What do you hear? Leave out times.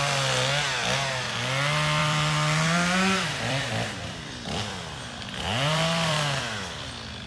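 John Deere compact tractor's diesel engine running steadily under load as it drags a fallen tree on a rope.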